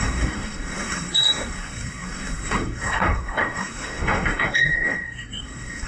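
Metal gate being opened and swung shut. Several knocks and scuffs lead to a sharp metallic clank about four and a half seconds in, which rings briefly.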